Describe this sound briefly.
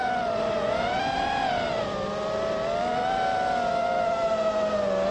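Quadcopter drone's motors and propellers whining steadily, the pitch sliding up and down continuously as the throttle changes.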